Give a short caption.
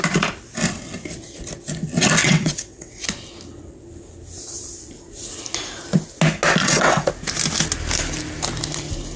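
Crinkling and tearing sounds of something being handled, coming in irregular bursts of sharp crackles.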